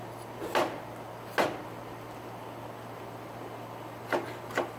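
Wooden spatula knocking against a frying pan while diced bacon and butter are stirred: four short knocks, two louder ones in the first two seconds and two softer ones about four seconds in, over a steady low hum.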